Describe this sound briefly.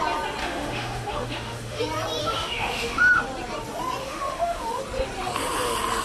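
Background chatter of several children's and adults' voices, none of it clear speech.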